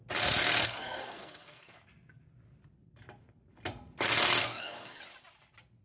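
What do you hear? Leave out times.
Corded Emerson electric impact wrench hammering on a car's wheel lug nuts to loosen them.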